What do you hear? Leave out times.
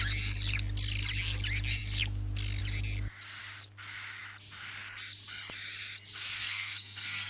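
Recorded swiftlet roosting lure call ('suara inap'), played to draw swiftlets to roost in a swiftlet house: dense high twittering chirps.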